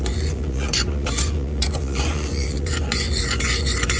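Spoon stirring and scraping dry semolina around a metal pot as it is dry-roasted toward golden brown, a gritty rasp stroke after stroke, over a steady low hum.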